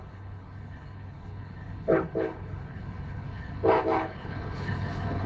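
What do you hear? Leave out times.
Union Pacific freight train led by an EMD SD70AH-T4 diesel locomotive.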